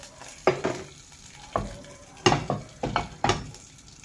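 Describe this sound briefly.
Cooking oil sizzling faintly as it heats in a nonstick frying pan on a gas stove.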